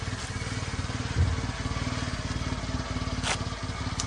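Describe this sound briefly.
Subaru Sambar kei truck's 660 cc four-cylinder engine idling steadily.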